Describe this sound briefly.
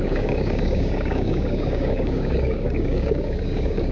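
Steady underwater rumble of a mini submarine under way.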